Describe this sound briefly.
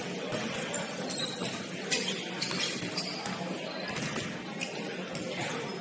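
Basketball game ambience in a gymnasium: a basketball being dribbled on the hardwood court.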